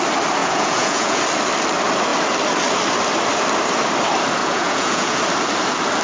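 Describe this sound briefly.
Steady rushing of flowing river water, with a few faint crackles from the wood fire in a metal firebox stove.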